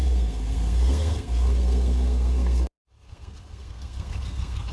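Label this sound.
car engine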